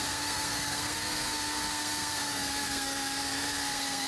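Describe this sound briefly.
FPV drone's motors and propellers whining loudly, the pitch dipping and rising with each throttle change.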